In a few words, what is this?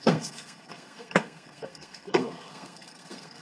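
knock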